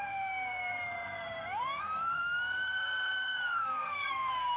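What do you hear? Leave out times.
Sirens of an approaching police escort wailing and growing louder.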